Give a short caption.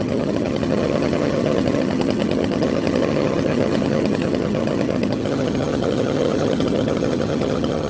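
Husqvarna 142 two-stroke chainsaw engine running at a steady idle just after starting, its low-speed mixture screw opened a quarter turn richer.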